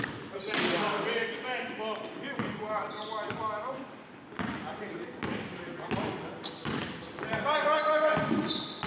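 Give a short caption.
Basketball being dribbled and bounced on a hardwood gym floor, with sneakers squeaking and players shouting indistinctly, all ringing in the gym's echo.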